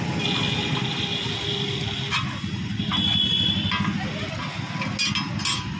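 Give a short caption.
Busy street traffic, motorcycle engines running close by with short horn tones several times.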